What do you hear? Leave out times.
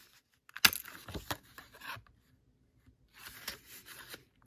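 Paper rustling and crinkling in irregular bursts, with a few sharp clicks, as small pieces of paper are handled and trimmed to round their corners.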